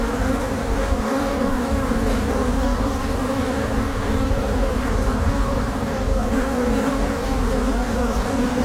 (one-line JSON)
{"title": "Whitestone, Exeter - Merrymeet Bees", "date": "2017-05-02 17:12:00", "description": "My mum (103 yrs on May 19th) has always loved bees. Dad, when he was alive used to have 3 or 4 hives. Just recently a friend has introduced a hive in Mum's front garden, close to an apple tree and virginia creeper. She loves it. The honey is gorgeous. Recorded using a home made SASS rig based on 2 Primo EM 172 capsules to Olympus LS14 placed about 10 cms away, off set to rhs at the level of the landing stage . An overcast but mild day with a light breeze. What a frenetic and wonderful sound.", "latitude": "50.73", "longitude": "-3.60", "altitude": "140", "timezone": "Europe/London"}